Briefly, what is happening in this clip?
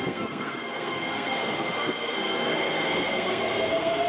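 Musashino Line electric commuter train pulling into the platform and braking to a stop.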